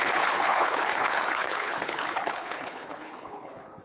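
Audience applauding, the clapping dying away over the last second or so.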